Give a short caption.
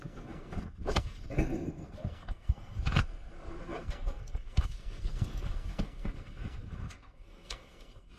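Hand ratchet with a Torx bit clicking in quick runs while backing out the screws of the oil filter cover on a Can-Am Defender's engine.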